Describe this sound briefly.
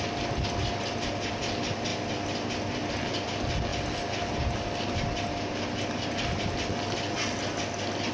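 Rolling-shutter tubular motor and its gearbox running steadily, with a steady hum and a fine mechanical rattle.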